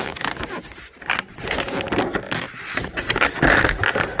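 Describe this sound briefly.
Handling noise from a phone being repositioned by hand: fingers rubbing and scraping close to its microphone.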